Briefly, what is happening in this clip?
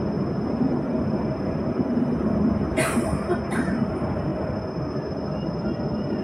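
Inside a moving Jerusalem Light Rail tram (Alstom Citadis).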